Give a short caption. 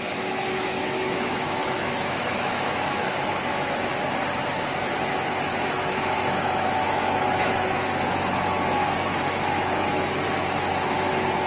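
PVC coil mat production line running: a steady rushing machine noise with faint steady whines from its motors and blowers.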